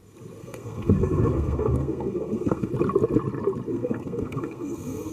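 Bubbling water heard as if from under the surface, swelling up about a second in and fading away near the end.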